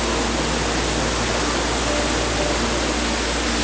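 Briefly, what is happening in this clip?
Steady rush of a waterfall: water pouring over rock into a rocky stream, an even hiss at a constant level.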